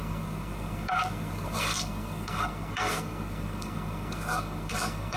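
Spatula scraping and knocking against dishware as stir-fried bean sprouts are served: two sharp knocks, about a second and two and a half seconds in, with softer scrapes between and after, over a steady low hum.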